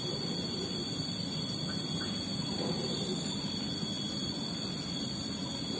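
Steady high-pitched insect chorus, several unbroken tones droning on together, over a faint low murmur.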